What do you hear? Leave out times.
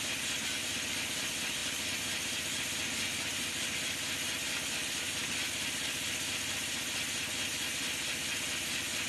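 Rotary cap slitting and folding machine running steadily, its turret turning as it slits and folds the tamper-evident rings of plastic bottle caps, giving a continuous fast mechanical clatter.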